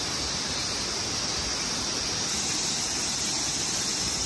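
Steady outdoor forest ambience: an even hiss of insects, changing slightly about halfway through.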